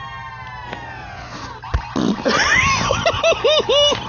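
A held steady tone that sags slightly in pitch, then a click, then a person's voice making goofy, nonsense character noises, the pitch swooping up and down several times a second.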